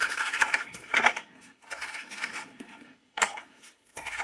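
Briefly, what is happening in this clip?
A power tool runs with a steady whine.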